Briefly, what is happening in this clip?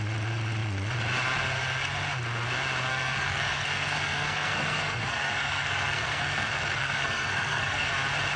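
Micro sprint car engine heard from the cockpit, running steadily at part throttle.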